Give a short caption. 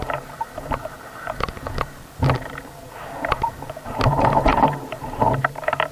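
Mountain bike going downhill over loose volcanic gravel and rocks: tyres crunching over stones.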